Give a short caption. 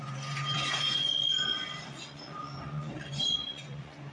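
Tracked hydraulic excavator demolishing a concrete wall.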